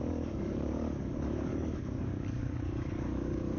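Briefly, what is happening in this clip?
Enduro dirt bike engine running under way on a rough track, its note rising and falling a little with the throttle.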